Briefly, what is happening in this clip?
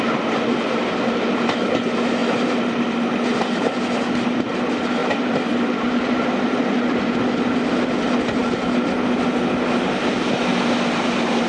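Heritage railway passenger coaches running along the track, heard from an open carriage window: a steady rumble of wheels on rails with clickety-clack and a steady low hum.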